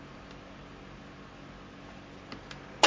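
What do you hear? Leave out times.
Plastic clicks and one sharp knock from the case of an AEG 18 V battery pack being handled and opened, over a steady low hum.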